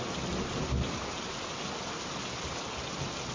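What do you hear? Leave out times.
Thunderstorm: steady heavy rain hissing throughout.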